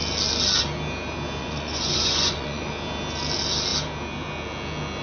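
Electric hair clipper running steadily, with three short crisp bursts about a second and a half apart as its blades cut hair over a comb.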